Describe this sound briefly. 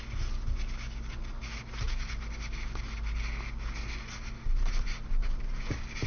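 Nylon paracord rubbing and sliding against itself and the fingers as a cobra stitch is worked and pulled tight, a scratchy rustle.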